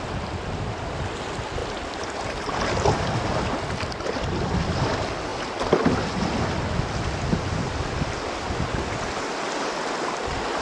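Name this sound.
river rapids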